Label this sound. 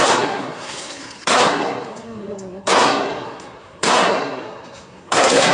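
gunshot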